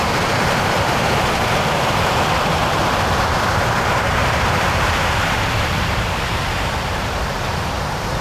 Madeira, Porto da Cruz - white caps
waves pulsing at the rocky beach of Porto da Cruz.
Portugal